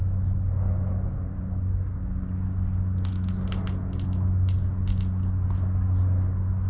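Steady low hum of an idling engine, with a run of sharp clicks and crackles partway through.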